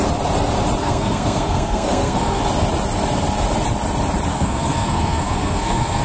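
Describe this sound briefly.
Sonalika Tiger DI 55 tractor's diesel engine running steadily while driving a Diamond straw reaper, whose rotating reel, belts and blower add a continuous machine clatter as it turns wheat stubble into chaff.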